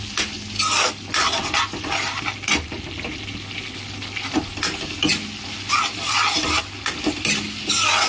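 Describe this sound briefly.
Spice paste sizzling in hot oil in a metal wok while a metal spatula stirs it, with a steady hiss and frequent irregular clicks and scrapes of the spatula against the pan.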